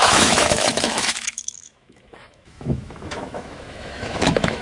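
A plastic toy crane truck cracking and crunching under a car tyre, a dense run of snapping plastic that stops about one and a half seconds in. After a moment of near silence, a few sharp cracks come near the end.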